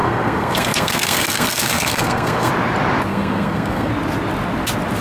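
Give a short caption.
A sheet of printer paper being crumpled in the hands.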